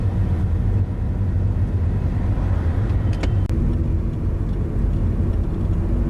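Steady low rumble of a car's engine and tyres heard from inside the cabin while riding. It briefly cuts out just under three and a half seconds in.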